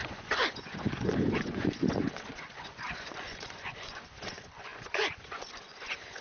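Shiba Inu scuffling on grass as it chases its tail, with short dog vocal sounds and rapid footfalls. The louder bursts come in the first couple of seconds.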